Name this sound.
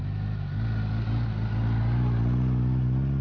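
car engine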